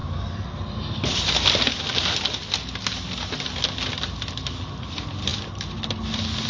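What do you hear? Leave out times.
Automatic car wash heard from inside the car: a low machinery rumble.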